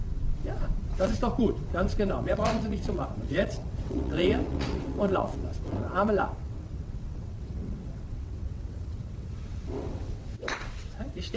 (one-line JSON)
{"title": "mettmann, golfclub, trainingsstunde", "date": "2008-04-19 10:50:00", "description": "anweisungen des trainers, abschläge, übungen - mittags im frühjahr 07\nproject: : resonanzen - neanderland - social ambiences/ listen to the people - in & outdoor nearfield recordings", "latitude": "51.28", "longitude": "7.00", "altitude": "183", "timezone": "Europe/Berlin"}